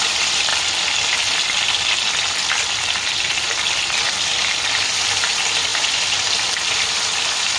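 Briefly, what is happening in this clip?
Masala-coated fish steaks sizzling steadily as they shallow-fry in hot oil in a nonstick pan, with a wooden spatula now and then scraping against the pan.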